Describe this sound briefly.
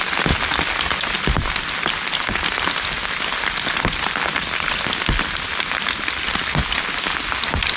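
Rain falling on an umbrella in a broadleaf forest: a steady hiss of rain with many sharp drops tapping at irregular intervals.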